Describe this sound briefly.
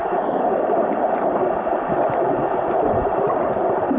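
Steady underwater noise picked up by a camera in the water, with faint scattered clicks.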